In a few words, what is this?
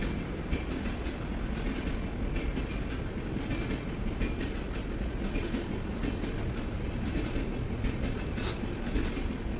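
workshop noise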